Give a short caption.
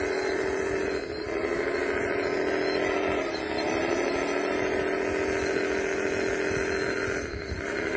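Radio-controlled wheel loader's motor whining steadily.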